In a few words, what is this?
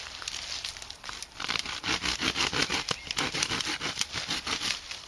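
plant stalk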